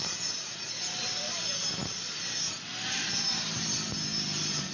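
A motorcycle exhaust pipe being cut or ground to length: a steady hissing rasp of metal working on metal, which breaks off briefly near the middle, with a couple of light knocks.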